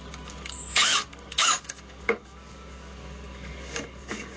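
Cordless drill with a twist bit in a hole in the cast metal steering gear housing, its trigger pulsed twice briefly so the motor whirs up and down each time, followed by a single click.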